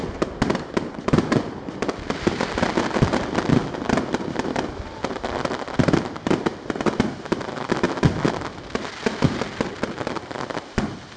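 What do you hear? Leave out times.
Aerial firework shells launching and bursting in rapid, overlapping succession, with dense crackling between the bangs.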